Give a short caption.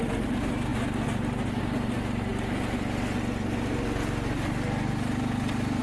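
Wheel Horse 310-8 garden tractor's Kohler engine running steadily while the tractor pushes heavy, wet snow with its front plow blade.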